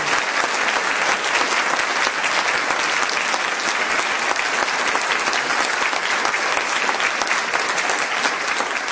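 A large audience applauding, a steady, dense clatter of many hands clapping that begins to fade near the end.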